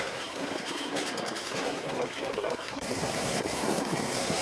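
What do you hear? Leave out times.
A half-tracked tractor's engine running as it tows a round baler.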